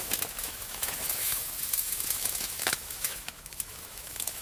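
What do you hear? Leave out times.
Branches and twigs rustling, snapping and crackling as someone forces a way through dense brush.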